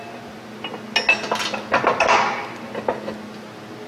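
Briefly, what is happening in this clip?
Metal clanks, knocks and rattles as a steel drill stem guide clamp is fitted around a drill stem on a drill rig mast and pinned in place. The knocks come irregularly in small clusters, with quieter gaps between.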